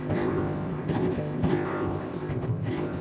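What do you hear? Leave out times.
Yamaha RD 350 YPVS two-stroke twin being kick-started cold after several days unused: six short bursts of the engine turning over without catching.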